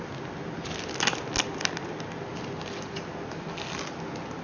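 A thin plastic Ziploc bag crinkling as its corner is torn off by hand to make a small piping opening. There are sharp crackly rustles about a second in and again briefly near the end.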